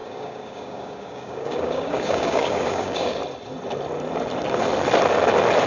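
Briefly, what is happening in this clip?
Formula offroad buggy's engine heard from inside the car, revving hard in loud surges under heavy load on a steep climb, its pitch rising and falling.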